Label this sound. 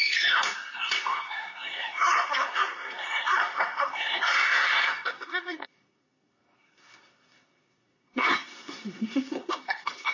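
scream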